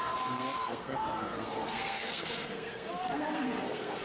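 Several voices calling out, some long held high-pitched calls, over a steady rushing background noise.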